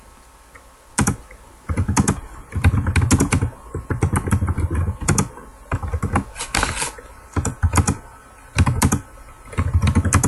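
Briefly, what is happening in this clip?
Typing on a computer keyboard: quick runs of keystrokes in irregular bursts.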